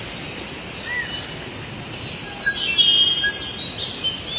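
Birds chirping and whistling over a steady background hiss, with short rising and falling calls and a cluster of whistled notes about three seconds in.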